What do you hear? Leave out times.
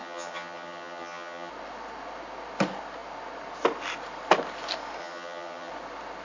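Wooden picture frames knocking and clattering against an old suitcase as they are handled, about half a dozen short knocks over a low hiss.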